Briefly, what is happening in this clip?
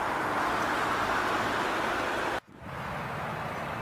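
Steady rushing noise of distant jet aircraft at an airport, with no clear tone.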